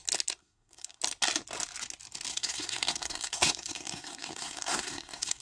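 Thin clear plastic shrink-wrap being pulled off a small cardboard blind box and crumpled in the hand. A few sharp crackles come first, then after a brief pause a dense, continuous crinkling from about a second in.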